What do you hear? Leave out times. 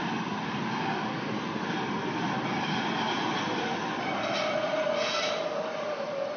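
R160 subway train pulling into the station, its wheels rumbling with a steady whine over them.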